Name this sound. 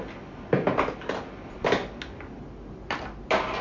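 object handling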